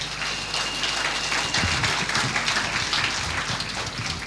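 Audience applauding: a dense patter of clapping that swells just after the start, holds, and thins out near the end.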